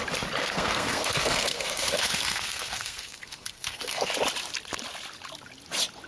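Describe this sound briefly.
A Spanish water dog splashing and sloshing through shallow reservoir water, in uneven bursts.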